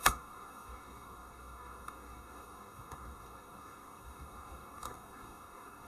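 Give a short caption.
A few scattered computer keyboard keystrokes.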